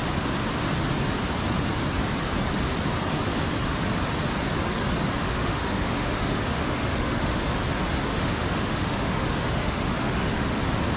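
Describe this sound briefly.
Steady rushing of a glacial river over rocks below a suspension bridge, an unbroken roar with no let-up.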